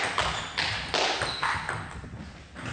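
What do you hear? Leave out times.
Table tennis ball clicking off bats and table.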